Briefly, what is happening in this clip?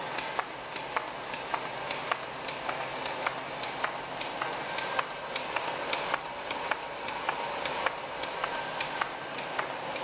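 ZF490A pocket-envelope making machine with peel-and-seal unit running at production speed.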